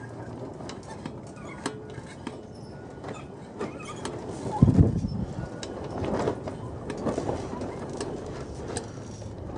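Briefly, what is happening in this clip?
Briggs & Stratton small engine's flywheel being turned and rocked by hand.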